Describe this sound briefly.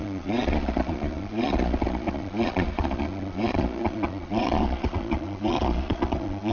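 Audi RS3's 2.5-litre turbocharged five-cylinder with RS sport exhaust, revved repeatedly while parked in short blips.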